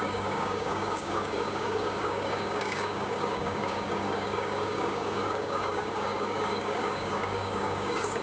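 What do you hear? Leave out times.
Premier compact tabletop wet grinder running, its stainless drum turning under the stone rollers as they grind soaked urad dal into idli batter: a steady grinding noise over a low motor hum.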